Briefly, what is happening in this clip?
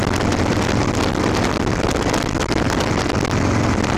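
Cruiser motorcycle engine running steadily at highway speed, under heavy wind rush on the handlebar-mounted microphone.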